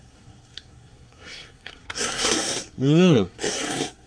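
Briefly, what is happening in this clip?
A person slurping chopstick-held noodles in several short noisy bursts.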